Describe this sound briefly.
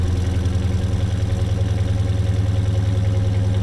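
2019 Dodge Charger Pursuit's 5.7-litre HEMI V8 idling steadily just after a cold start, through an exhaust with the rear mufflers deleted.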